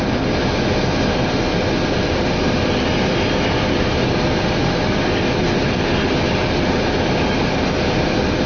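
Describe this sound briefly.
Steady low rumble and hiss of outdoor background noise.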